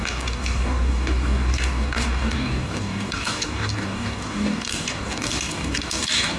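Cooked lobster shell being cut and cracked with kitchen scissors: sharp clicks and snaps, a few early on and a quick run of louder cracks in the second half, among eating sounds.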